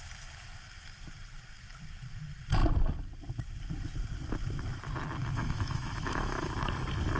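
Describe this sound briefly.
Heard underwater.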